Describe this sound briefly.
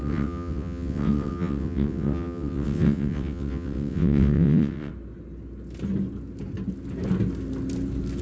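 Cat 314 hydraulic excavator's diesel engine running steadily under load as the bucket pushes and lifts brush and small trees.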